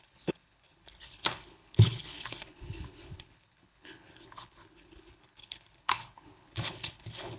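Handling noise: scattered taps and clicks with a short crinkling rustle, the loudest about one and a half seconds in, and a few more taps near the end.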